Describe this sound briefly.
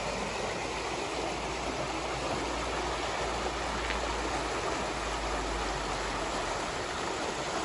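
A small stream rushing over a low concrete weir.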